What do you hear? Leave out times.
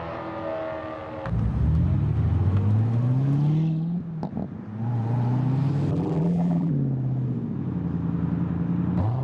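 Chevrolet Corvette V8 engines accelerating hard past, one car after another. The exhaust note climbs through each gear and drops at the shifts, with a few sharp, quick revs.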